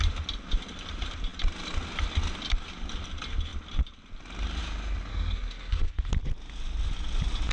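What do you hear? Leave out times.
Off-road go-kart's small engine running as it drives over a bumpy dirt trail, with wind buffeting a helmet-mounted microphone and scattered knocks and rattles from the bumps.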